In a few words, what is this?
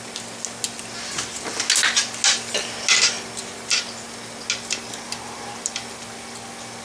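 metal tools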